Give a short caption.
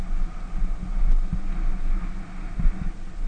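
Bicycle riding over a rough gravel trail: a continuous low rumble of tyres and frame vibration, broken by frequent knocks and rattles as the wheels hit stones and bumps.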